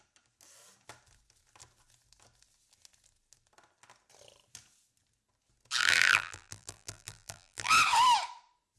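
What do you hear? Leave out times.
A child's voice screaming loudly in about eight shrill bursts, several rising and falling in pitch: play-acted screams voicing toy figures in a fight.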